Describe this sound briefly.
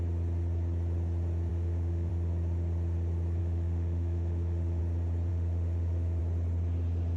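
Seaplane's propeller engines droning steadily in cruise, heard from inside the cabin: a loud, unchanging deep hum with a few steady higher tones above it.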